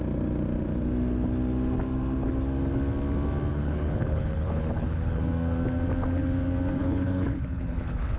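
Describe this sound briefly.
Vespa PX80's two-stroke single-cylinder engine, fitted with a DR 136 cylinder kit, running under way with wind rushing over the microphone.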